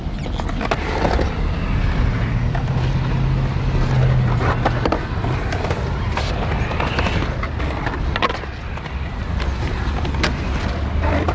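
Skateboard wheels rolling over a park surface with a steady low rumble, broken by a few sharp clacks of the board.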